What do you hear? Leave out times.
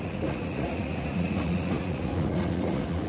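A Hokushin Kyuko electric train running along the station platform.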